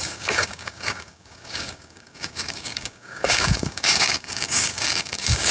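Handling noise of a phone camera: hands and fabric rubbing and scraping over the microphone in irregular rustling bursts, with a couple of sharper scrapes. The sound cuts off abruptly at the end.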